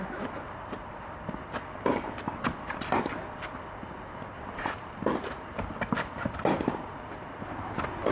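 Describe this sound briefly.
Tennis rally.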